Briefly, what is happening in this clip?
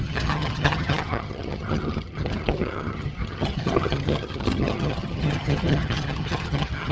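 Downhill mountain bike ridden fast down a dusty, rooty dirt trail: a steady rush of tyre and wind noise with constant rattling knocks from the bike over the bumps.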